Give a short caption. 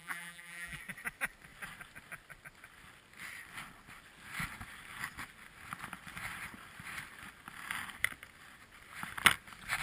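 Skis hissing through deep powder snow, swelling and fading with each turn.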